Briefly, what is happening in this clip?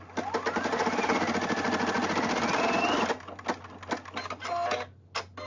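Baby Lock Flourish II single-needle embroidery machine stitching out a design: short bursts of stitching broken by brief pauses, and three longer runs in which the motor's whine rises in pitch, holds, and drops again.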